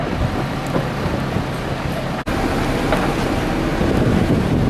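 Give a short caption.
A bus's diesel engine idling with a steady low hum.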